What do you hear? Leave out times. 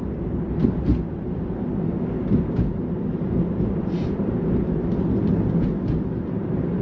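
Steady low road and tyre rumble inside the cabin of a Tesla electric car cruising on an open road, with a few faint clicks.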